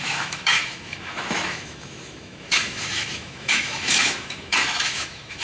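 Steel rebar being tied with wire by hand: scattered sharp metallic clinks and taps of tools and wire against the bars, roughly once a second, over a faint hiss.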